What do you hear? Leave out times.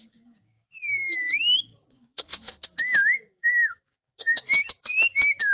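White-rumped shama singing nonstop: fast whistled phrases that slide up and down, mixed with rapid clicking trills and a few short, harsh, hissing notes.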